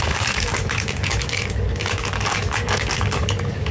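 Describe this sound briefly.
Plastic candy-packet wrappers crinkling as they are pressed and handled, in several bursts with short quieter pauses between.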